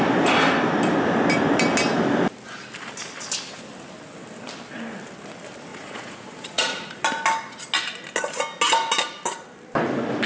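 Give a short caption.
Commercial kitchen work: metal pots, dishes and utensils knocking and clinking.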